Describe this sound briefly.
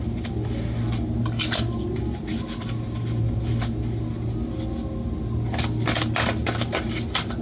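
A tarot deck being shuffled by hand, in several bursts of rapid card clicks with short pauses between, over a steady low hum.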